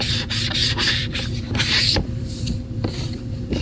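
Chalk being wiped off a chalkboard with a handheld eraser: a string of uneven back-and-forth rubbing strokes.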